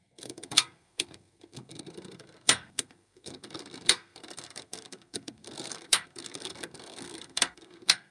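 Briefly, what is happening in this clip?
Small magnetic balls clicking as they snap onto one another and onto a built-up slab.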